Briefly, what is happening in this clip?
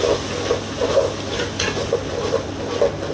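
A perforated metal ladle stirring and scraping a thick spiced onion-tomato masala around an aluminium pot, with uneven knocks of the ladle against the pot over a steady sizzle of the paste frying in oil.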